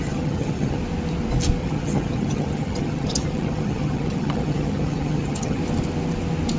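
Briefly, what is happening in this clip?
Eating by hand: chewing and wet mouth sounds as crab and rice are eaten, with many scattered sharp clicks, over a steady background hum.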